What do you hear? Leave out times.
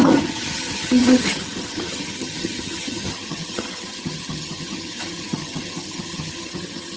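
Cauliflower florets sizzling as they fry in hot oil in a steel kadai.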